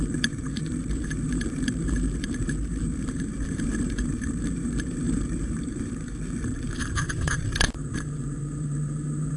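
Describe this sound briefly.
Wind and ride vibration on a bike-mounted action camera during a mountain bike ride over a rough trail: a steady low rumble with scattered small clicks and rattles from the camera mount.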